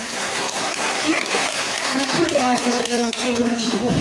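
Audience applauding at the end of a speech, with voices talking over the clapping in the second half.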